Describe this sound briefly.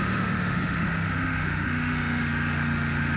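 Motorcycle engine heard on board, pulling hard with its pitch climbing and falling again and again as it accelerates, shifts and slows.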